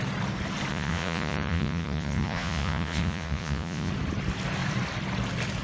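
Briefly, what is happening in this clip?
Steady wash of shallow lake water at the shoreline, with light splashes from feet wading, over a constant low rumble.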